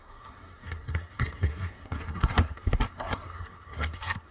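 A quick run of sharp knocks, clatters and scrapes of gear being handled close to the microphone, with dull thumps underneath, loudest in the middle.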